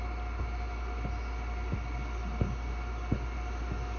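A steady low hum with a faint steady tone above it, broken by four soft knocks at an even pace, a little under a second apart.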